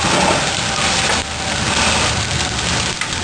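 A Ford F-150 pickup truck burning: the fire crackles and hisses steadily, with a few sharp pops scattered through it.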